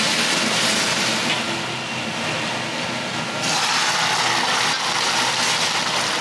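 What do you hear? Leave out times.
Mapo tofu cooking in a wok over a gas wok burner: steady sizzling and bubbling under the burner's flame, with a burst of sizzle and steam as liquid hits the hot wok.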